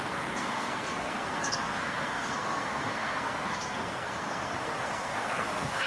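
Outdoor ambience: a steady rush of noise with short, faint high chirps about once a second. There is one sharper sound about six seconds in.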